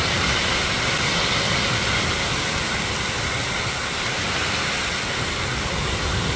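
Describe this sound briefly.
Sea waves surging in and breaking over a rocky shore: a continuous rushing wash of surf with a deep low rumble underneath.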